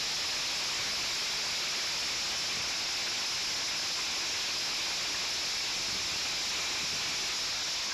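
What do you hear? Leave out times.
Strong gusting wind of about 45 mph blowing hail, buffeting the microphone as a loud, steady rush of noise.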